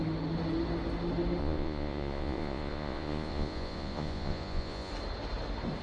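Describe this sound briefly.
KCR electric commuter train pulling out along the station platform.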